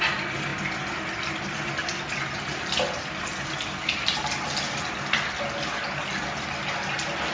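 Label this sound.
bathtub faucet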